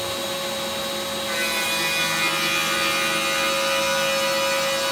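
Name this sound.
CNC router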